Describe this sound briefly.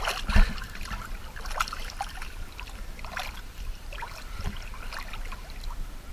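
Lake water lapping and splashing against a camera held at the water's surface.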